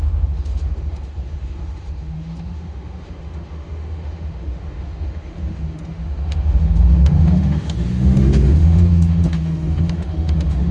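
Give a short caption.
Jeep engine pulling through soft sand, heard from inside the cab.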